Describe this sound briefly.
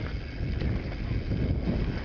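Mountain bike riding fast down a rough dirt singletrack: a constant rattle and clatter of the bike over rocks and roots.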